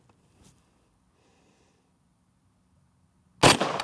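A single rifle shot from an M1 carbine firing a .30 Carbine round, near the end, with a short echo dying away over about a second.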